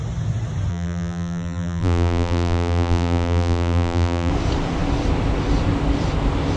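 Steady outdoor rumble of wind on the microphone over the hiss of a shallow, rippling river. It sounds muffled at first and turns fuller and brighter about two seconds in.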